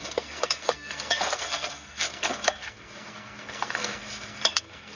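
Pickle fork prying between a Toyota Tacoma's front differential and the inner joint of its CV axle, giving a string of irregular metallic clinks and knocks as the axle is worked loose from the differential.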